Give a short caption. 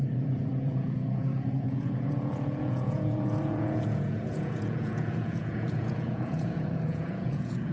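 Engines of several historic racing cars on the circuit, a steady drone throughout.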